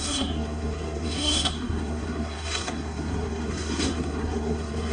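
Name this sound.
lathe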